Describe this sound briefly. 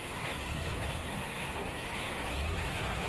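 Ram 2500 pickup's 6.4-litre HEMI V8 rumbling as the truck ploughs through a muddy, flooded track, its tyres throwing up a loud, continuous rush and splash of water. The splashing grows steadily louder as the truck comes close and passes.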